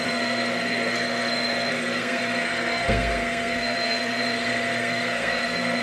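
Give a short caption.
Shark Rocket self-cleaning stick vacuum running steadily: a constant motor hum with a high whine over a rush of airflow.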